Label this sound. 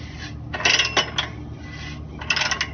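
ratchet wrench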